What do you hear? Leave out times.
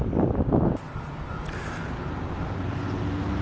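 Gusty wind buffeting the camera microphone in rough, irregular blasts, over the steady rush of road traffic.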